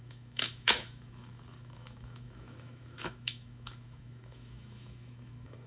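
Plastic shrink-wrap seal being torn off an iPhone 12 box: two sharp crackling rips about a second in. Lighter clicks and crackles follow a few seconds later as the box is handled, and there is a soft knock at the end.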